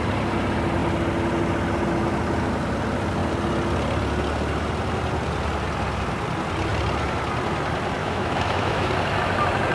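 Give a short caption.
Vintage Farmall and Allis-Chalmers farm tractors' engines running steadily at low speed as they drive slowly past, a low, even engine note.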